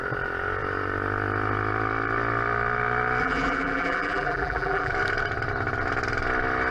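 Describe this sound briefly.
Zeda 80 two-stroke motorized-bicycle engine with a Thunder muffler, running while riding. Its pitch rises and eases off several times as the throttle is opened and closed.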